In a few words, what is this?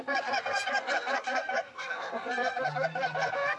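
goose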